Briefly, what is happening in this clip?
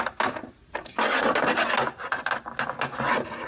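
A small piece of paper rubbed briskly back and forth, scrubbing at a spot in pretend cleaning.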